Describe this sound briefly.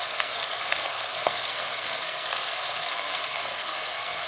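Hot oil with frying onions, chillies and garlic sizzling steadily in a stainless steel pot under a heap of freshly added watercress.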